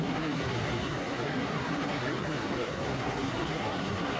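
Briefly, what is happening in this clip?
Northern Class 156 diesel multiple unit running past at close range: diesel engine and wheels on the rails.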